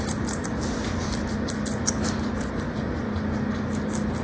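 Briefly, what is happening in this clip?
Guinea pig chewing.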